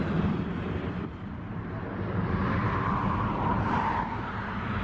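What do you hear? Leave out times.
Jet engines of a twin-engine narrow-body airliner on final approach to land, a steady rushing noise mixed with gusty wind on the microphone.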